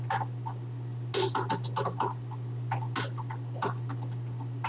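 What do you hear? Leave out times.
Keystrokes on a computer keyboard, coming irregularly, singly and in quick runs. A steady low hum runs underneath.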